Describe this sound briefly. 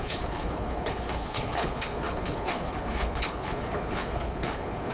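A person slurping instant ramen noodles.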